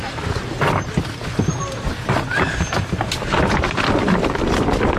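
Wet handling noise as bass are moved from a plastic laundry basket into a mesh weigh-in bag: irregular knocks and clatters on plastic, rustling of the bag and dripping, splashing water.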